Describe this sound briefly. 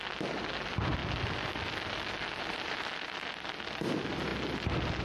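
Professional class 4 aerial firework shells bursting overhead.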